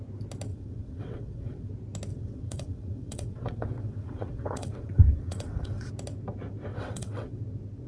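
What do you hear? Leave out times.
Computer keyboard typing.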